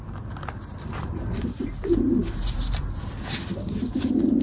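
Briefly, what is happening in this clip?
Feral pigeon giving a few low, warbling coos, with light rustling and crinkling of self-adhesive bandage being wrapped around its body.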